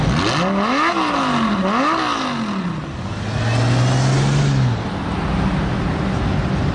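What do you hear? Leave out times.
Engines of supercars rolling past at low speed, among them a Bentley Continental GT, a McLaren and a Lamborghini Murciélago. The revs rise and fall.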